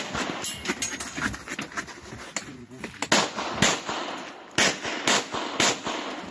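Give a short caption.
Rapid pistol shots fired in quick pairs as a shooter runs a competition stage.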